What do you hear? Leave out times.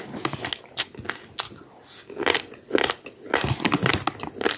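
Dry, uncooked basmati rice grains being crunched between the teeth.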